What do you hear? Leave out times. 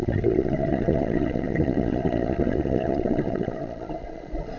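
A scuba diver breathing through a regulator.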